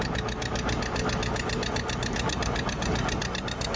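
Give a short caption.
Small diesel locomotive's engine running steadily under load, a rapid, even clatter heard from its open footplate.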